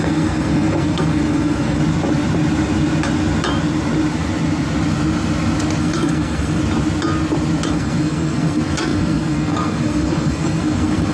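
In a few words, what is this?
spatula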